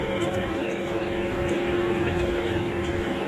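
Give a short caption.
Goggomobil's small two-stroke twin engine running steadily while driving, heard from inside the cabin along with tyre noise on a wet road.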